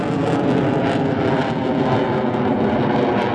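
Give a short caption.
Single-engine F-16 fighter jet flying overhead in a display manoeuvre: loud, continuous jet engine noise whose tone sweeps slowly up and down as the jet moves across the sky.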